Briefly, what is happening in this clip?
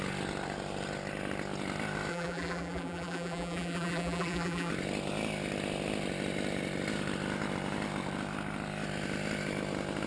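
Husqvarna chainsaw running steadily at idle.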